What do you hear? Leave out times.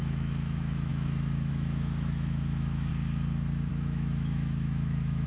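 A 25-horsepower John Deere G110 lawn tractor engine runs at a steady, even speed while the tractor pushes snow with its blade.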